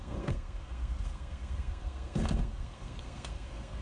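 Toyota Celica's front seat being released and tipped forward to open the way to the rear seats: a sharp latch click about half a second in, then a heavier clunk around two and a half seconds as the seat moves and stops.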